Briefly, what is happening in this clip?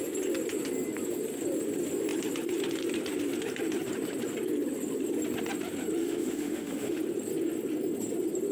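A flock of domestic gola pigeons cooing together, a dense, steady low murmur of overlapping coos.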